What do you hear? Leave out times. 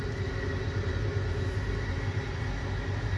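Passenger train carriage running on the rails, heard from inside.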